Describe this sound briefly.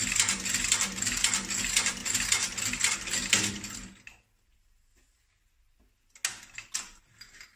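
Shoe outsole stitching machine running, sewing a double leather sole on with a fast, even mechanical clatter.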